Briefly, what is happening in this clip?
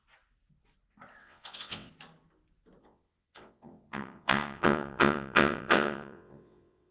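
Metal knocks at the moulder's cutter-head mount: a few light clicks and scrapes.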